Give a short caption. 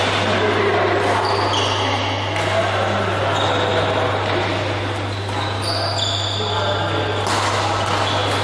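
Badminton being played in a large hall: sharp racket strikes on the shuttlecock, short high squeaks of shoes on the court floor and distant voices, all echoing, over a steady low hum.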